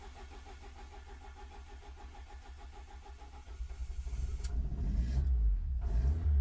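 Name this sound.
car engine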